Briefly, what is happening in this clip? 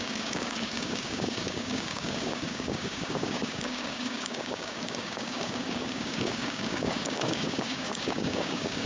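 Mountain bikes riding over a sandy dirt forest track: tyres crackling over sand and grit with rattling from the bikes, and wind buffeting the microphone.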